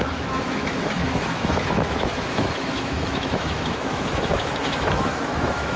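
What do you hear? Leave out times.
Wind rushing and buffeting on the microphone over the steady running and road noise of a moving car, heard from a car with its window open.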